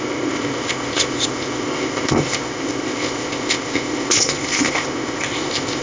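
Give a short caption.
Carving knife slicing small chips from a limewood Christmas-tree carving.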